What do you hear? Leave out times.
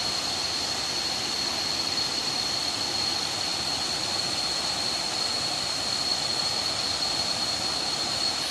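Waterfall at Kuang Si Falls: water rushing and splashing steadily.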